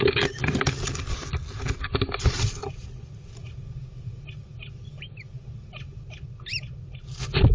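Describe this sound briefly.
Adelaide rosella hen scuffling and scratching on the wood-shavings floor of her nest box.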